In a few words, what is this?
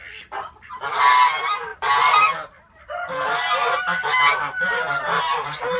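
farm fowl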